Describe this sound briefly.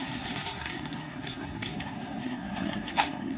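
Wacker Neuson ET65 mini excavator's diesel engine running steadily under load while its forestry mulcher head spins and shreds brush and grass.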